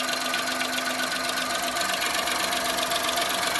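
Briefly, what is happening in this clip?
Daewoo Matiz three-cylinder petrol engine idling steadily, heard close up in the open engine bay.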